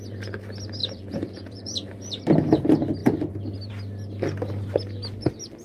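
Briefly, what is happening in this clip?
Newly hatched Shabo (Japanese bantam) chicks peeping over and over in a plastic bucket, short high chirps. Under them runs a steady low hum.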